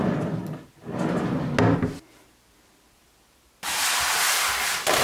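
Wooden drawers of a newly assembled pine chest sliding on metal runners, twice, each ending with a sharp knock as it shuts. After a short silence comes a steady rushing noise for nearly two seconds.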